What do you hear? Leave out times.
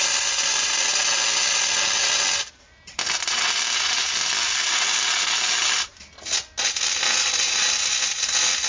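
Flux-core wire welding with a Lincoln 140 MIG welder: the loud, steady crackle of the arc as stitch welds join a steel seat bracket to a new sheet-steel floor pan.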